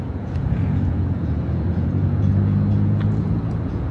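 A heavy engine running with a low, steady drone that swells about half a second in and eases near the end, over city background noise.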